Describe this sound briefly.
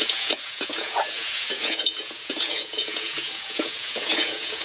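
Crab pieces sizzling as they fry in oil and spice paste in a metal kadai, with a metal spatula stirring them and scraping against the pan in repeated strokes.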